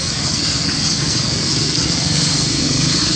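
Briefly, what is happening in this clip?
Steady outdoor background noise: an even low rumble with a constant high hiss, and no distinct event.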